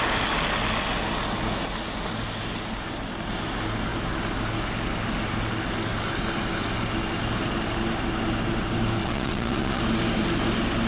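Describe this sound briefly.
ChME3 diesel shunting locomotive's engine running with a steady low hum that grows louder as it draws near hauling a freight train.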